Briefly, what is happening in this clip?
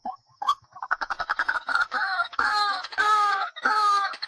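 White-breasted waterhen calling.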